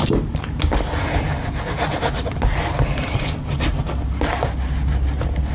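A hand rubbing and pressing cardstock flat to burnish it onto an album page: soft paper rustling with a few light clicks and taps.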